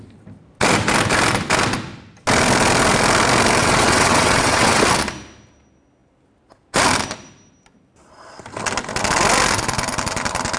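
A 1/2-inch impact gun with a 15/16-inch socket hammering on a rusty lower trailing-arm bolt to break it loose and back it out. There are a few short bursts, then a steady run of about three seconds that cuts off suddenly, a brief blip after a pause, and a last run that builds up and keeps going.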